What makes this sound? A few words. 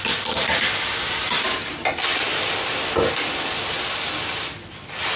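hot axe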